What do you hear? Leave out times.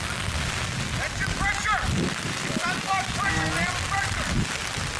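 Voices of players and spectators shouting and calling across a lacrosse field, heard as many short raised calls with no close talk, over a steady background hiss.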